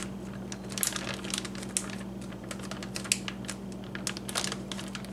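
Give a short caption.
A plastic zipper-seal bag being pressed shut by hand: a quick, irregular run of small clicks and plastic crinkles as fingers work along the zip track.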